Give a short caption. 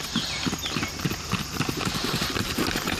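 Hoofbeats of a ridden horse moving briskly on a grass-and-dirt track, a quick, even run of strikes.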